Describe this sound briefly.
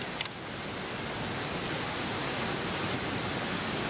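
Steady hiss and hum of an automated fiber placement robot laying dry carbon fiber with laser heating.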